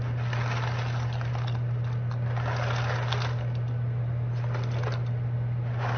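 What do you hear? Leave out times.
Dry pasta rattling out of a cardboard box and dropping into a pot of boiling water, in three pours, over a steady low hum.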